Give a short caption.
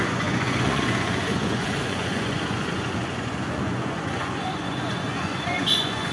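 Busy street traffic heard from a moving two-wheeler: a steady mix of engine and road noise from scooters and auto-rickshaws.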